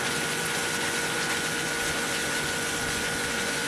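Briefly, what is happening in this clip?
Thin stream of water falling down a rock face and splashing, a steady hiss, with a faint steady whine underneath.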